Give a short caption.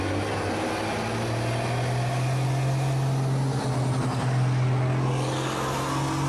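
Approaching diesel locomotive horn blowing three blasts.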